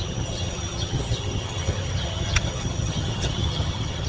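Outdoor ambience of insects shrilling in a high steady tone, with short chirps repeating, a low rumble underneath, and a sharp click about two and a half seconds in.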